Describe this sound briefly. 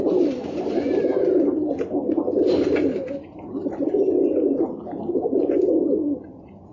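Many Birmingham Roller pigeons cooing continuously, their coos overlapping into a steady chorus.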